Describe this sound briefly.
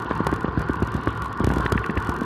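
Road bicycle riding at speed: wind buffeting the microphone and tyres humming on the road, with occasional knocks from the bike or the road surface.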